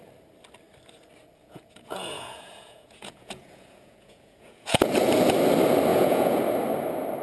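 Airsoft grenade going off: a sharp bang about four and a half seconds in, then a loud rushing hiss that slowly fades over about three seconds.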